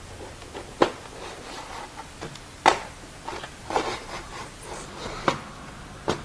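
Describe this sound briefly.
A hard plastic parts tray is slid out of a cardboard box, rubbing against the cardboard, with about five sharp plastic clicks and knocks spread through it.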